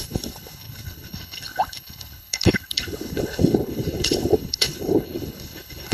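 A large machete-style knife chopping through a sailfish's body on a wooden plank: four sharp knocks between about two and a half and five seconds in, over the wet sound of the cut and shallow water.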